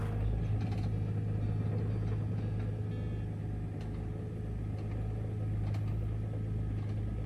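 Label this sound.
engine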